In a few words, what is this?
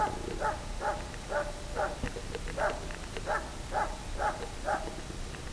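dog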